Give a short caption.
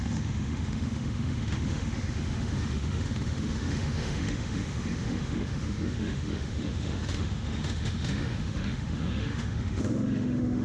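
Kawasaki KFX 700 V-Force quad's V-twin engine running as it drives over rough, muddy ground, heard close up from a camera on the quad, with knocks and rattles from the chassis over bumps.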